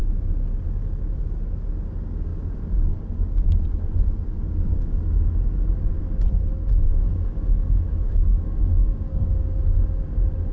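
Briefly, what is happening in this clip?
Mercedes C 200 d estate on the move: a steady low rumble of its four-cylinder diesel engine and tyres, with a faint engine tone that rises and falls as the revs change. A few faint ticks come through now and then.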